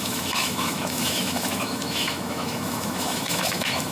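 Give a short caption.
A dog playing tug with a rope toy hung from a tree, panting in short breaths, with scattered sharp clicks and scuffs as it jumps and pulls.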